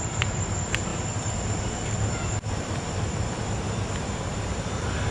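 Steady low rumble and hiss of outdoor noise, with a continuous high-pitched insect drone over it.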